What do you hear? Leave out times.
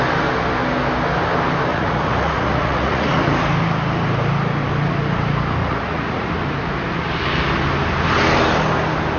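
City street traffic: a steady hum of motor vehicles.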